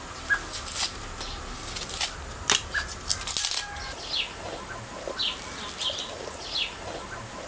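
Small knife paring the skin off a potato by hand: a run of short, sharp cuts, then quicker scraping strokes from about halfway through.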